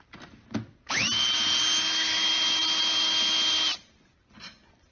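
Power drill with a socket bit backing out a screw from the seat's metal mechanism. It spins up with a quick rising whine, runs steadily for about three seconds, then stops suddenly. A few light clicks come before it.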